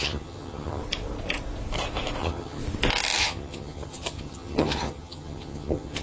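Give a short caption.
Small plastic LEGO Technic parts clicking and rattling in the hands as pieces are picked up and fitted onto an axle.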